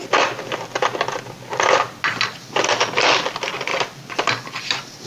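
Plastic keycaps and their clear plastic tray being handled: a quiet, irregular run of soft clicks and rustles as keycaps are picked up and set down, the sharpest click about three seconds in.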